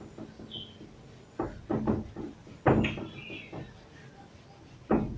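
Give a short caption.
Cloth duster wiping marker writing off a whiteboard: a handful of brief, irregular rubbing strokes and soft bumps against the board.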